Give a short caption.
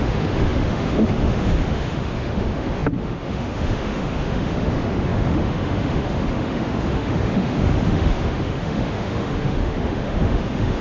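Whitewater rapids rushing and splashing around a kayak, heard close up from the boat as it runs the rapid: a loud, steady roar of churning water.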